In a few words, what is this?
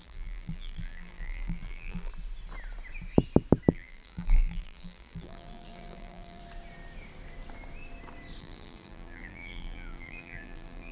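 birds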